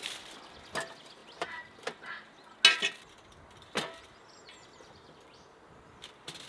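A handful of sharp knocks and clinks, about six over three seconds, the loudest a little past two and a half seconds in with a short ring.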